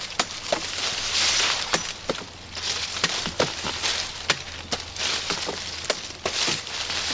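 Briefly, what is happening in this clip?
Dry sugarcane stalks and leaves rustling and crackling as cane is handled and topped by hand, with many sharp snaps and chops of a cane knife cutting through the stalks.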